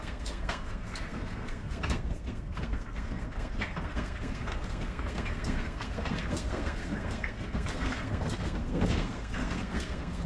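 Lada Niva driving over rough ground: a steady low rumble with a constant clatter of rattles and knocks.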